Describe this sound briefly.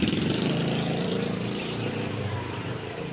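Small motorcycle engine running as the bike rides off down the alley.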